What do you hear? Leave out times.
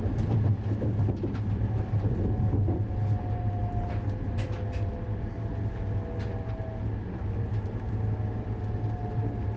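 Inside the passenger cabin of an E2-series Shinkansen running at speed: a steady low rumble of the running gear with a thin high steady tone.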